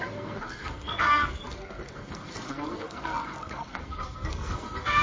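Chickens clucking, with two short, louder calls, one about a second in and one near the end.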